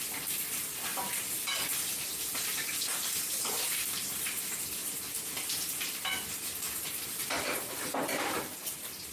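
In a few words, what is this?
frying pan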